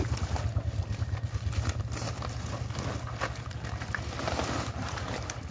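Hands tearing up matted water hyacinth and mud from shallow water: wet rustling, crackling and small splashes, over a steady low rumble.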